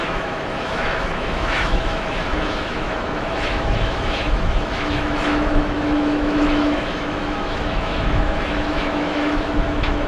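Boeing 777-200 airliner rolling out on the runway just after landing, its jet engines giving a steady rumble. A held whine comes in a couple of seconds in and is strongest around the middle.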